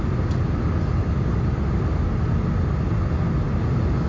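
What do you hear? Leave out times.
Steady cabin noise of an Airbus A320 in flight: an even, low roar of the jet engines and the air rushing past, heard from inside the cabin at a seat over the wing.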